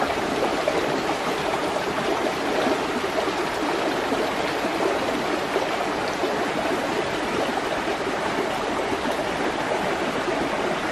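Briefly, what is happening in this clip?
Steady rush of a stream flowing over rocks.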